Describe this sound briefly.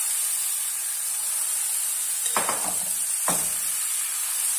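Crêpe batter with chopped vegetables sizzling steadily in a nonstick frying pan greased with margarine.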